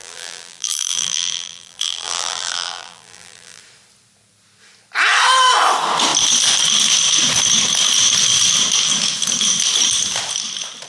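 Percussion soundtrack: two cymbal crashes that ring out, then a loud, sustained cymbal-and-drum roll that cuts off abruptly near the end.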